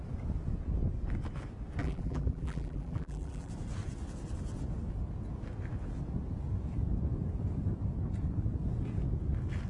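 Gasoline two-stroke DLE-55 engine of a large RC model warplane running steadily, spinning its propeller, with wind noise on the microphone.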